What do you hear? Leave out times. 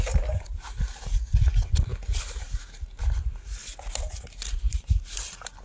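Hand food preparation.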